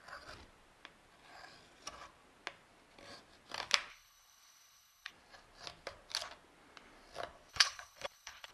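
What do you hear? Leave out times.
Curved carving knife slicing shavings from a wooden beam: about twenty short, crisp cuts at irregular intervals, with faint scraping between them.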